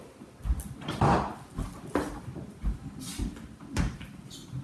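A utensil stirring thick slime in a stainless steel mixing bowl, knocking and scraping against the metal at irregular moments, with the loudest knock about a second in.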